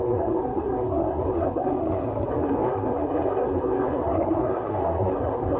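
Falcon 9 first stage's nine Merlin engines firing in ascent, heard as a steady, even rushing rumble of rocket exhaust with a deep low rumble underneath.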